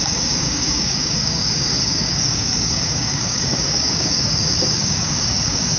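Cicadas droning in one steady, high-pitched, unbroken chorus.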